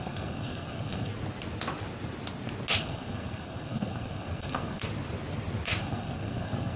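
Wood fire burning in a stove's firebox, crackling with a few scattered faint ticks and two sharp, loud pops about three seconds apart.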